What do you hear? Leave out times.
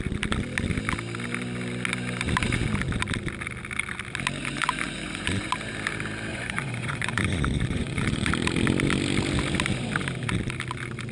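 ATV engines revving in a mud bog at a distance, their pitch rising and falling as the riders work the throttle through the mud, with scattered sharp ticks throughout.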